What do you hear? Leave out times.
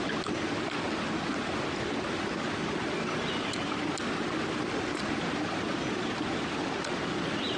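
A shallow, rocky stream babbling steadily, with scattered sharp clicks and smacks of chewing close to the microphone.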